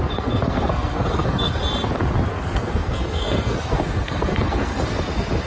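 Roadside traffic ambience: a car and motorcycles passing on a highway, with wind buffeting the microphone.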